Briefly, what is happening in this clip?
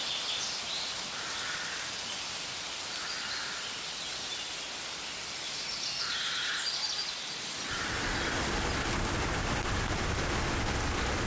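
Forest ambience.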